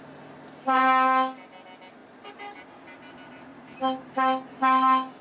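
Truck horn sounding, one steady note with strong overtones: a long blast about half a second in, then three blasts near the end, two short and a longer last one, over the steady drone of the cab.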